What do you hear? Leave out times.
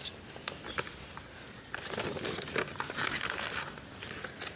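Paper rustling and crinkling as notebook pages are handled and turned.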